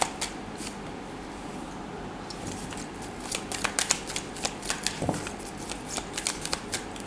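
A tarot deck being shuffled and handled, giving many irregular crisp card snaps and flicks, with one soft thump about five seconds in.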